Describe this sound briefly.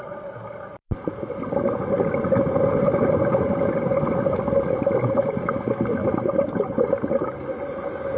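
Scuba regulator breathing heard underwater.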